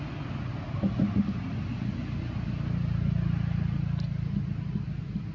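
Steady low hum of an engine running, with a few brief low thumps about a second in.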